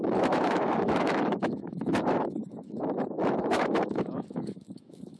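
Wind buffeting the microphone: a loud, rough rushing that comes and goes in gusts with crackling bursts, strongest in the first two seconds.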